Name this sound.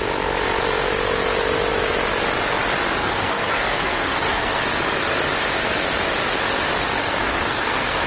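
minigun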